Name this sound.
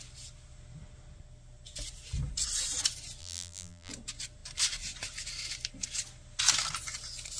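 paper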